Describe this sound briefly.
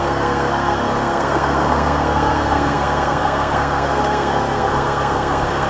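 2018 Yamaha Kodiak 450 ATV's single-cylinder engine running steadily as the quad is ridden along.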